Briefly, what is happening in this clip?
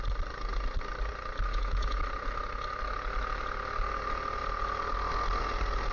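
Go-kart engine running hard on track, heard from on board the kart, its pitch dipping and climbing again several times as the driver lifts off and accelerates through the corners.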